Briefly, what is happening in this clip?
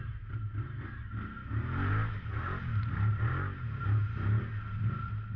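ATV engine revving and working under load in deep mud.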